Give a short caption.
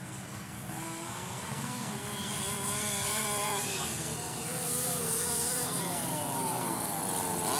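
Two-stroke petrol engines of 1/5-scale HPI Baja RC trucks revving up and down as they drive across the grass. The pitch keeps rising and falling, with long sweeping glides as they pass.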